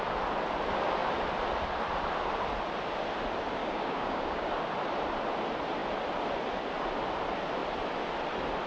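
Steady wash of shallow surf on a flat sandy beach, a continuous even rush of water with no distinct breaks.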